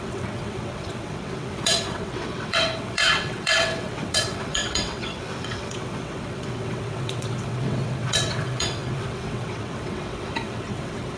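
Metal spoon clinking against a ceramic bowl: a quick run of about seven sharp clinks, each ringing briefly, then two more a few seconds later.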